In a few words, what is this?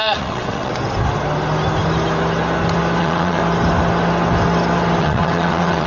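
impala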